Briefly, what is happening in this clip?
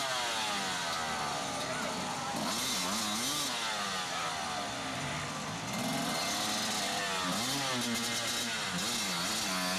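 Dirt bike engines revving hard and unevenly, their pitch rising and falling again and again as the bikes are forced through deep mud under heavy load.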